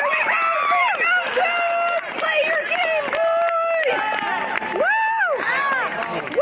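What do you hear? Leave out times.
Spectators and players cheering and shouting for a goal.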